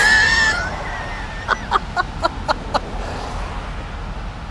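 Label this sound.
turkey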